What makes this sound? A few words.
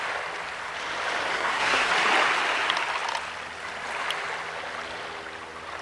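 sea waves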